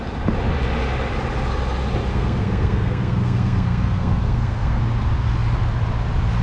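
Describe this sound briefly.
Steady wind rush and rumble on the microphone of a camera riding along on an e-bike over asphalt, mixed with tyre noise.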